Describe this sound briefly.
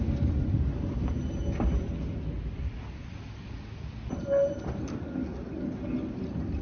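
A 71-407-01 tram running at low speed close by.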